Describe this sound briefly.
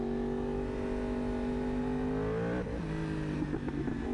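2018 Yamaha R1's inline-four engine running under way, its note rising and falling several times as the bike accelerates, shifts and eases off.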